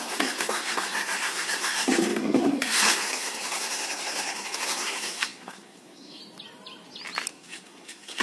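Crisp puffed fryums rattling and rustling in a plastic mesh basket as it is shaken to sift loose roasting grains off them, the grains hissing through the mesh. The shaking is busiest at first and eases to scattered light rattles about halfway through.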